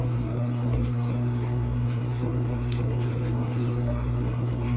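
Steady low hum with faint scattered ticks: indoor room tone.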